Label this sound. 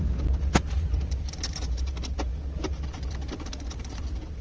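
screw fastening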